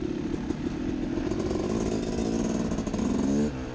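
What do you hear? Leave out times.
Dirt bike engine running under the rider, revs rising and falling.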